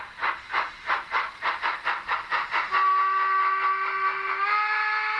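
Sound decoder of a Roco H0 model DB class 86 steam locomotive playing steam exhaust chuffs through its small loudspeaker, quickening from about two to about five a second. About two and a half seconds in, the chuffs give way to a long steam whistle of several tones sounding together, which steps up in pitch about a second and a half later and keeps on sounding.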